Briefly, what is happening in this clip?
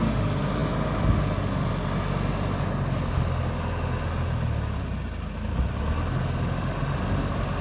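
Low road rumble inside a moving vehicle's cab, with a few faint clicks.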